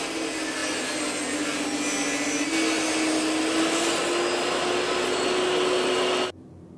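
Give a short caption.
Benchtop table saw running and cutting a facet into a thick laminated wooden clock blank, the motor's whine sagging in pitch as the blade bites into the wood and recovering.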